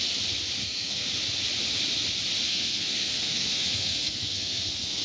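Small waves washing up over a sandy shore at the water's edge: a steady hiss of surf.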